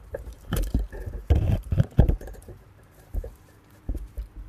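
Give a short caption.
Rustling, scraping and knocking of conifer branches and bark as a climber works down the tree, with the camera rubbing and bumping against twigs and trunk.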